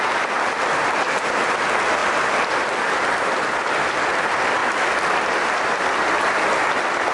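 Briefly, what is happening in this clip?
Audience applauding steadily.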